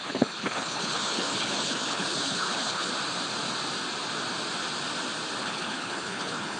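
DM-11 smoke pot burning: a steady rushing hiss as smoke jets from its vent, swelling about half a second in, with a couple of crackles near the start.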